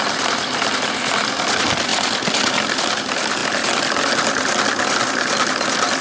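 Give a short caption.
Small Lego electric motors running steadily, spinning the car wash brushes and driving the slow geared conveyor, with a fast, even rattle of plastic gears and brushes.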